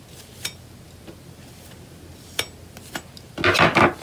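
A few light clicks of craft tools being handled on a work mat, then a brief loud rustle and scrape of several quick strokes near the end, as of wiping up with a baby wipe.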